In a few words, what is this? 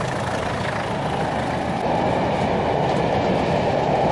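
train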